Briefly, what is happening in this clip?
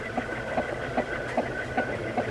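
Ceiling fan running.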